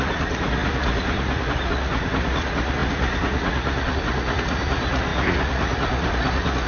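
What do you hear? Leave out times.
Steam-engine-driven portable sawmill running, its saw cutting a log.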